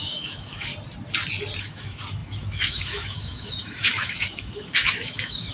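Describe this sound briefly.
Birds chirping.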